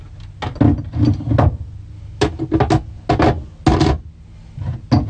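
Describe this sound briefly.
Lead fishing weights set down one after another on top of a plastic box, making about a dozen sharp knocks and clunks, some coming in quick pairs.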